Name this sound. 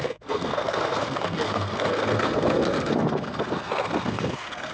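kick scooter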